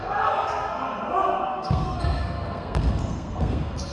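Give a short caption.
A basketball bouncing repeatedly on a hardwood gym floor during a game, with players' voices calling out, all echoing in a large sports hall.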